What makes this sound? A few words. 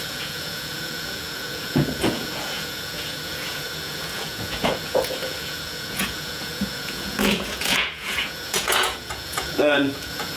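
kitchen utensils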